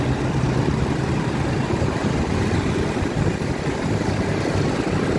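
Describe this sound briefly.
Motorcycle engine running steadily while riding through city traffic, with road and wind noise.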